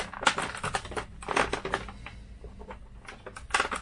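Plastic clicking and scraping from a Citroën C4 instrument-cluster housing being pried at its snap-in clips, in short clusters of clicks.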